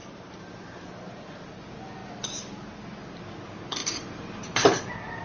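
A spoon clinking against metal cookware while turmeric powder is tipped into an aluminium pressure cooker: a light clink about two seconds in, then two sharper knocks near the four- and five-second marks, the last ringing briefly.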